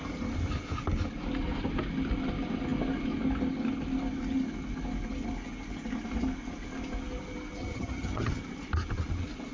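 Aquarium water trickling and splashing over a steady low hum, with a few faint clicks.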